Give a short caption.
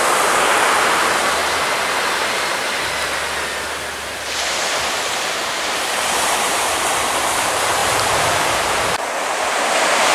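Surf breaking and washing on a beach, a steady rush that swells and fades several times, with wind buffeting the microphone.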